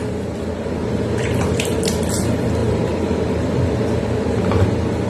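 Tap water running steadily into a sink, with a few brief splashes as a face is rinsed with it.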